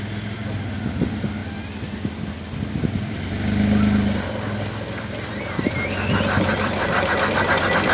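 Allis-Chalmers WC tractor towed in gear so that its unfired engine turns over, under the steady low hum of the tow vehicle. About five and a half seconds in, a whine rises and a fast, even mechanical clatter builds and grows louder as the engine spins.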